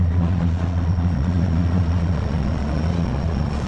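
CN SD40-2 diesel locomotive passing close by, its EMD two-stroke V16 engine running with a loud, steady low rumble.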